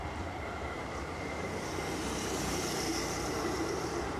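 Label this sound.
tram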